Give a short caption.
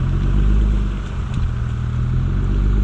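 Jeep Wrangler's engine revving up and down under load as it drives through a flooded mud hole.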